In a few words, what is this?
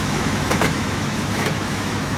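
laser cutter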